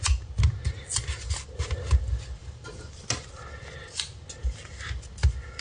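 Fingers pressing and smoothing masking tape onto a plastic model hull: faint rubbing and handling with scattered small clicks and taps, two sharper ticks in the middle.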